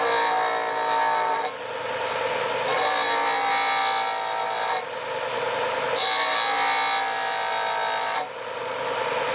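Ryobi disc sander running with a steady motor tone while a cured resin egg is pressed against the spinning disc to grind facets. This happens in three passes of about two seconds each, and each pass adds a high, shrill grinding whine that drops away briefly between them.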